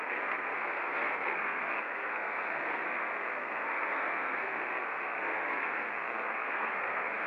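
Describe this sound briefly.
CB radio receiver on single sideband with no station coming through: a steady, even hiss of static filling the radio's narrow voice band. The distant station's reply has faded out.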